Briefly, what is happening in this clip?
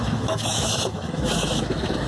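Snow shovel scraping dry, powdery snow off a wooden deck railing.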